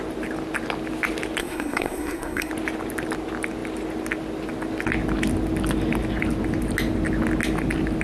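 British Shorthair cat chewing and licking soft chicken-breast cake from a bowl: irregular wet chewing and smacking clicks, several a second, over a faint steady hum.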